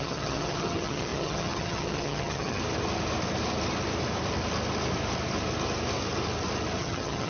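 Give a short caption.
Farm tractor's diesel engine running steadily as the tractor drives across a field, a constant low drone with noise from the ride.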